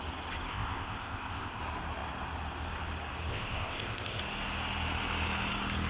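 Steady low rumbling noise of an outdoor night scene, with a faint high chirping that repeats about three times a second.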